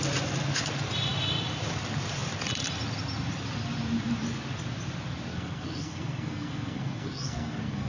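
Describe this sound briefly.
Outdoor woodland ambience.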